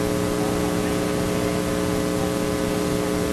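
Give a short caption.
A steady hum made of several unchanging tones, over an even hiss.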